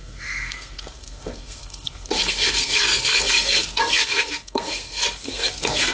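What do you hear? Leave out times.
Metal spoon stirring and scraping unpopped corn kernels around a metal karahi, a dense rattling scrape that comes in several spells with quieter gaps between them.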